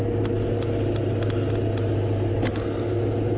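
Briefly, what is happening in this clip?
Komatsu GD655 motor grader's diesel engine running steadily while the machine grades a dirt road, with scattered light clicks and rattles over it.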